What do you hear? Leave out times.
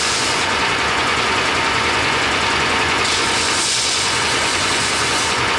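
Belt grinder running steadily with a knife workpiece held against its abrasive belt.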